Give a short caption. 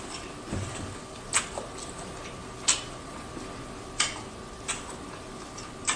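Close-miked eating of saucy seafood boil.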